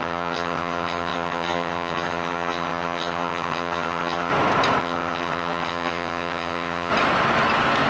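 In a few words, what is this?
threshing machine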